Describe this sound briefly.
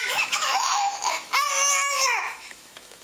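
A baby laughing and squealing with excitement: two long high-pitched squeals.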